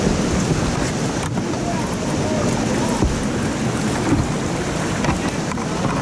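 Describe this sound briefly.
Steady, loud rush of whitewater pouring over a seven-foot river falls and churning through the rapid right beside the kayak.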